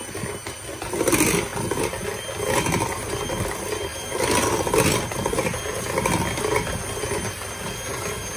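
Electric hand mixer switched on and running steadily, its twin wire beaters whirring through a runny egg, sugar and yogurt batter in a glass bowl, with a steady high motor whine and a few louder swells as the beaters move around the bowl.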